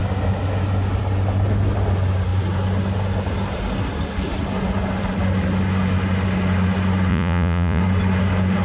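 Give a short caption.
Heavy diesel engine of an earthmoving machine running under load with a deep, steady drone.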